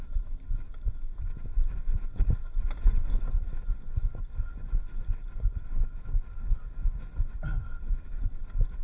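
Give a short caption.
Mountain bike rolling along a dirt forest track, heard through a handlebar-mounted camera: a steady rumble of the tyres on the ground mixed with wind on the microphone, broken by frequent sharp knocks and rattles as the bike goes over bumps.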